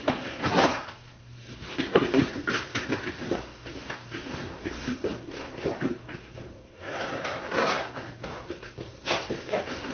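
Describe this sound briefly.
Irregular clatter and knocks of small tubs being handled and set down on a foam floor mat, with a dog moving about among them.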